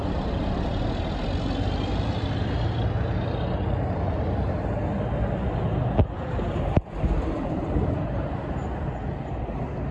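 Tractor-trailers passing close by on a multi-lane road: diesel engines and tyre noise in a steady traffic roar. Two sharp clicks a little after the middle.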